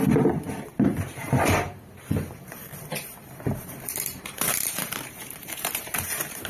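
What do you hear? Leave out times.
Plastic film and foam-sheet packaging crinkling and rustling as light fixture parts are pulled out of a cardboard box. The handling is irregular.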